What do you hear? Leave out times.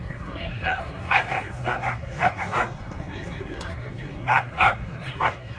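Scottish Terrier barking in four bouts of several short barks each.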